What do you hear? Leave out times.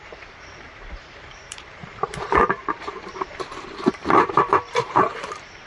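Aluminium cooking pot and lid clanking as they are handled.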